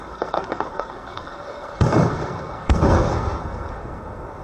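Aerial fireworks bursting: a few small crackling pops in the first second, then two loud shell bursts just under a second apart, each followed by a rolling echo that slowly fades.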